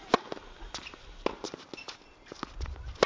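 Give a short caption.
Tennis ball struck with a racket on a hard court.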